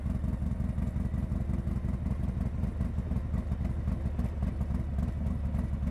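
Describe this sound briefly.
Harley-Davidson Heritage Classic 114's Milwaukee-Eight 114 V-twin running through a Rinehart exhaust, a steady low pulsing rumble at low speed.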